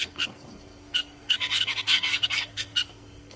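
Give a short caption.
Wild birds calling in the bush: bouts of dense, overlapping chattering calls.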